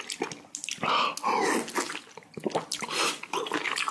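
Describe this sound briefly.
Close-miked eating of spicy jjamppong: wet chewing and mouth clicks throughout.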